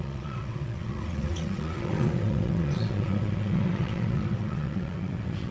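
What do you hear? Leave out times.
Birds calling.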